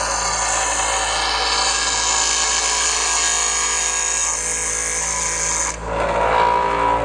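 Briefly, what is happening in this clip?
Bench grinder motor running steadily while the steel blade of a sanggot, a Filipino hooked knife, is ground against the wheel, throwing sparks.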